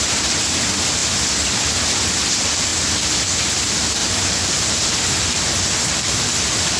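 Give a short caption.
Heavy rain shower falling steadily: an even, unbroken hiss of downpour.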